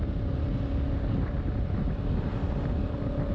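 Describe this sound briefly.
Heavy wind rushing over the microphone of a Kawasaki KLR 650 motorcycle cruising at road speed, with the bike's single-cylinder engine humming steadily underneath.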